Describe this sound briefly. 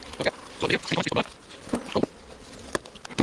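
Honeybees buzzing around an open hive.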